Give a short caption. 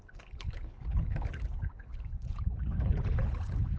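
Canoe paddled across calm lake water: paddle dips with water splashing and trickling against the hull, over a low rumble that swells and fades.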